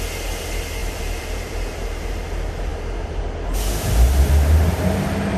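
Northern diesel multiple unit's underfloor diesel engine running with a low drone. About three and a half seconds in, a sudden hiss of air starts, and the engine note then grows louder as the unit powers up to pull away.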